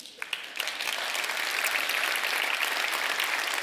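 Audience applauding, rising over the first second and then holding steady.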